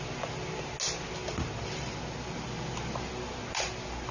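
Sharp plastic clicks as the plastic housing of a JBL Flip 5 speaker is pried apart with a plastic pry tool: two loud snaps, about a second in and near the end, with a fainter click in between.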